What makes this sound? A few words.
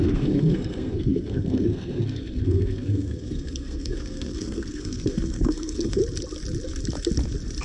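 scuba bubbles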